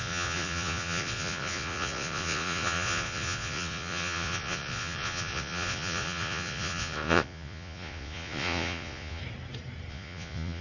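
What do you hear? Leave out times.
Stick-welding arc from a 1/8-inch Lincoln Excalibur 7018 rod running an overhead fillet weld, with a steady crackle and hiss over a constant low hum.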